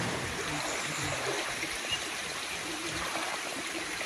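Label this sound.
water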